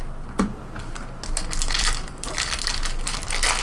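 Foil wrapper of an Upper Deck hockey card pack crinkling and tearing as it is opened, starting about one and a half seconds in and loudest near the end. A few light clicks of cards being handled come first.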